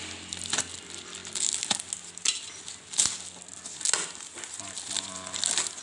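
Cardboard and packing tape being cut and ripped open by hand: a string of irregular sharp crackling tears and snaps.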